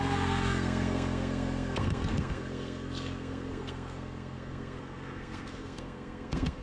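A motor vehicle's engine passing by, loudest just after the start and then fading away. A few sharp knocks come about two seconds in, and a louder single knock near the end.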